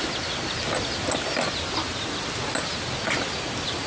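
A few light metallic clinks and clicks, about five spread unevenly over four seconds, as sockets and small tools are picked through in a socket-set case.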